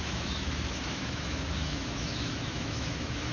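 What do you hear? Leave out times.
Steady outdoor ambient noise: an even hiss with a low rumble under it and a few faint bird chirps.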